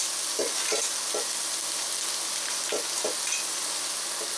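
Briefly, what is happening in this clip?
Shredded oyster mushrooms frying in hot oil with onion and garlic in a stainless steel pot: a steady sizzle, with scattered light knocks and scrapes as the mushrooms are added and stirred with a silicone spatula.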